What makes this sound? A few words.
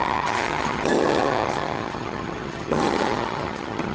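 tennis racket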